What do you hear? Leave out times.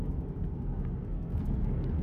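Steady low rumble of a car driving at road speed, heard from inside the cabin, with a few faint ticks.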